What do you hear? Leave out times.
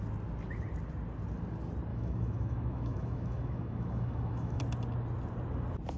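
Steady low rumble of city traffic from the street below.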